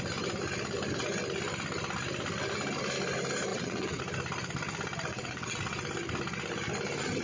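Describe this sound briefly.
Small engine running steadily at an even pitch: the generator that powers the fishing lamps over the net.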